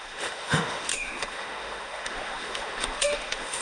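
Low, steady rush of a flowing creek, with two sharp clicks about a second in and near the end.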